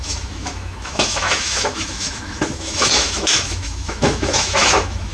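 Sheets of paper being shuffled and swapped on a desk: a string of rustles and flaps, the loudest a pair of sharp flaps about halfway through.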